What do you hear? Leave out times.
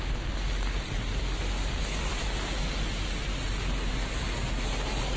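Outdoor ambient field recording.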